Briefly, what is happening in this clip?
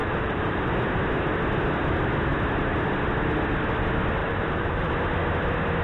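Heli-Max 230SI quadcopter's motors and propellers whirring, heard loud and close through its onboard camera microphone. It is a steady drone with a hum whose pitch drifts and wavers as the throttle changes.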